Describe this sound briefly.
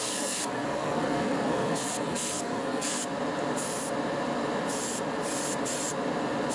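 Steady hiss of an airbrush spraying paint.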